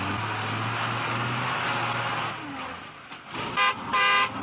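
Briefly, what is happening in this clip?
Heavy dump truck's engine running with a steady low drone.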